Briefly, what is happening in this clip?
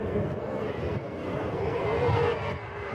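Drift cars' engines revving hard, their pitch rising and falling again and again as the cars slide.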